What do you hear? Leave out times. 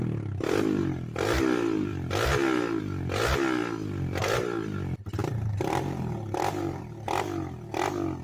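A 125cc pit bike's single-cylinder four-stroke engine revved through its exhaust by repeated throttle blips, the revs climbing and falling back each time.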